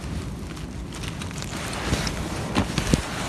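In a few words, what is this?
rustling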